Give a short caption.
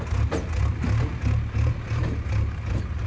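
JCB 3DX backhoe loaders' four-cylinder diesel engines running, a heavy steady drone.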